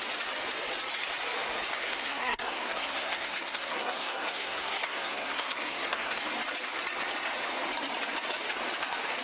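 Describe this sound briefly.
Steel grinding balls clattering steadily as they roll and knock through a steel cage conveyor and a turning perforated drum, fresh from a skew rolling mill, with factory machinery running underneath.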